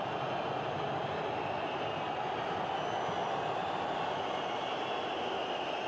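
Steady crowd noise of a football stadium, a dense even din of fans.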